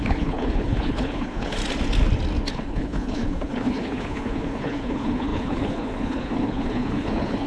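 Electric mountain bike rolling along at speed: a steady rumble of tyres and wind with a constant hum. A few sharp clicks and rattles come around one and a half to two and a half seconds in.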